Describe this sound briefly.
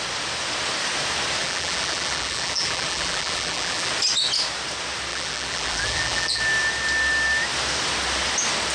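Lovebird ngekek.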